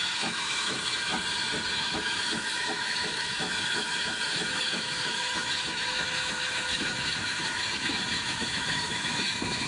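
Industrial saddle-tank steam locomotive working a train: steam hissing loudly and steadily, with a regular chuffing beat about two to three times a second underneath.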